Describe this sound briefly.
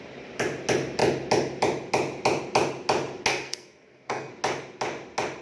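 Hammer tapping a nail into PVC wall panelling. A few light taps come first.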